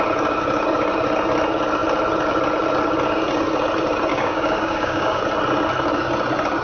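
Needle-felting machine running steadily at speed, its needles punching through loose wool as a felt leaf is worked under the foot.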